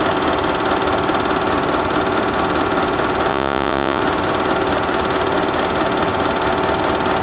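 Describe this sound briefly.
Super 8 film projector running with a steady mechanical hum.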